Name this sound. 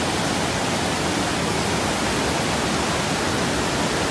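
waterfall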